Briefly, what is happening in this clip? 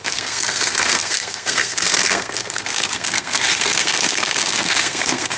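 Plastic bag and newspaper crinkling and crackling irregularly as they are handled while the bag is filled.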